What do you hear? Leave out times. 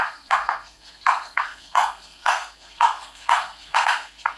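Chalk writing on a blackboard.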